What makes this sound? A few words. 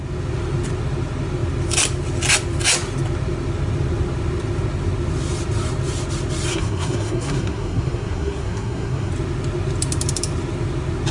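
utility knife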